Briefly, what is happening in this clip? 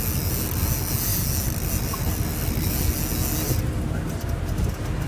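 Fishing boat's engine running steadily with a low rumble and faint hum, with wind on the microphone.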